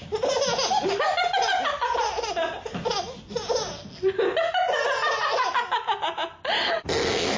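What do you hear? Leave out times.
Nine-month-old baby laughing in a run of short bursts.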